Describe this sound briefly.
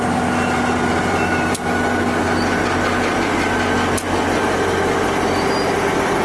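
NJ Transit GP40PH-2 diesel locomotive's 16-cylinder EMD 645 two-stroke engine running steadily close by as the train draws to a stop at the platform.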